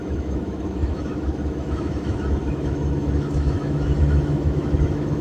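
Car's engine and road noise from inside the cabin while driving: a steady low rumble with an engine hum.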